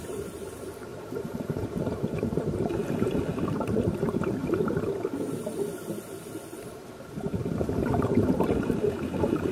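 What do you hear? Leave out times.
Scuba regulator breathing underwater.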